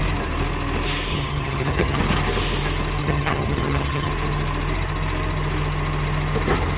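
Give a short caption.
Iveco side-loader garbage truck running at idle while its automated arm grabs and lifts a wheelie bin, with several short hisses of air and a few sharp clunks from the arm.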